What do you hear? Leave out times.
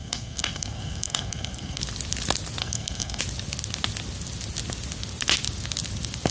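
Wood fire crackling: irregular sharp pops and snaps over a faint hiss, with a few louder pops among them. A louder, rumbling fire sound in the first instant cuts off, and after a brief gap the quieter crackling begins.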